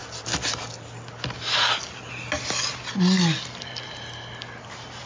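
Chef's knife slicing through a grilled, crusted ribeye steak on a wooden cutting board: the blade rasps through the crust and knocks on the board three times, about a second apart.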